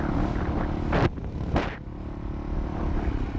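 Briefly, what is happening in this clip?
Honda CRF450RL dirt bike's single-cylinder four-stroke engine running under way on a trail ride, its pitch rising and falling with the throttle.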